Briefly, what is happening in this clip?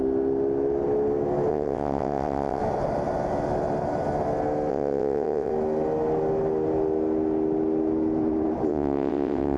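Honda CG Start 160 single-cylinder four-stroke engine run at full throttle with its air filter removed, climbing in pitch through the gears. Several upshifts mark sudden drops in pitch, the last two far apart as it pulls slowly toward top speed.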